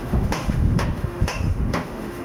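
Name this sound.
hammer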